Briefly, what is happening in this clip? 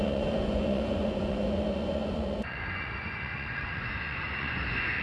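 Jet aircraft engine noise.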